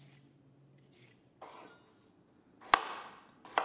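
A few faint scraping strokes of a hand vegetable peeler on a raw potato, then two sharp chops, under a second apart, of a chef's knife cutting through a peeled potato onto a wooden cutting board.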